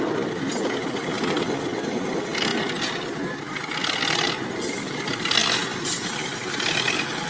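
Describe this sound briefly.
Belarus 510 tractor's diesel engine labouring under a heavy trailer load.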